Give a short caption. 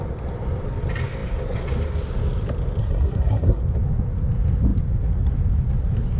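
Steady wind rumble on a bike-mounted GoPro's microphone over the rolling noise of a Surly Cross Check's tyres on pavement, with a few small knocks from bumps in the road.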